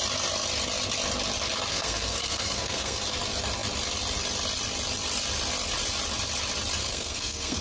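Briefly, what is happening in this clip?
High-voltage fractal-burning probes arcing across wet cedar, a loud crackling electrical buzz over a steady hum as the current burns a Lichtenberg figure into the wood.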